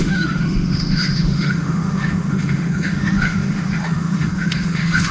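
Birds calling in scattered short chirps over a steady low hum from the boat's small electric motor.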